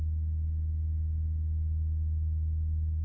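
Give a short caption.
CAP-10 aerobatic trainer's four-cylinder piston engine and propeller droning steadily in flight, heard from inside the cockpit as a deep, even hum with no change in power.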